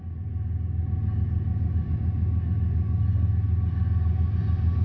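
CSX diesel locomotive leading a double-stack intermodal train at very slow speed, its engine running with a steady low rumble that grows louder as it approaches.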